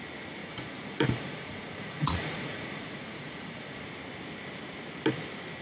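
Three sharp clicks of a computer mouse on near-silent room tone: one about a second in, a doubled click just after two seconds, and one near the end.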